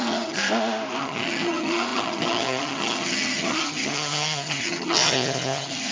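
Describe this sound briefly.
Cross-country rally 4x4 engines revving hard on a dirt stage, the pitch climbing and dropping again and again as they run through the gears and lift off.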